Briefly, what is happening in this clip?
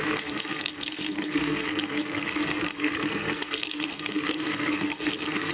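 Small electric motor running steadily with a constant hum, driving a homemade bamboo grinding mill, with a continuous rattling grind as kernels are milled into flour.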